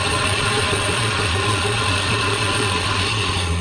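Band saw running and cutting through a thick block of wood: a steady motor hum under the hiss of the blade in the wood. The cutting hiss drops away somewhat near the end.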